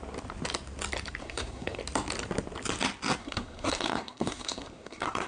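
Cardboard advent calendar door being torn and pried open by hand, with irregular crackles and crinkles of card and paper.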